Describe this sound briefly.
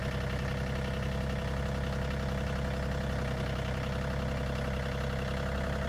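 John Deere 3320 compact tractor's three-cylinder diesel engine idling steadily.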